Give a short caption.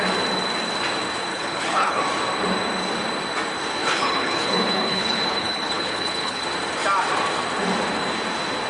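Steady mechanical running noise with a constant high-pitched whine, with faint voices in the background.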